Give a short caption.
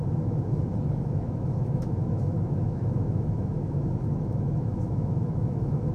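Steady cabin noise inside an Airbus A350-900 in flight: a low roar of airflow and its Rolls-Royce Trent XWB engines.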